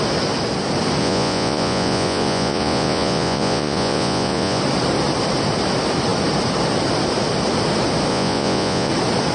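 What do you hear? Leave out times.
Steady rush of a fast-flowing jungle stream, an even noise of running water.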